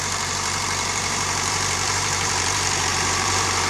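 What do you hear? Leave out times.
Diesel engine of a YTO tractor running steadily while it pushes soil with a front blade.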